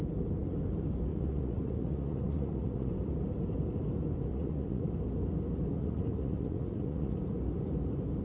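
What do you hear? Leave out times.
Steady cabin noise of an Airbus A320 in flight, heard from a window seat: the low, even rumble of the engines and the airflow over the fuselage, with no change in level.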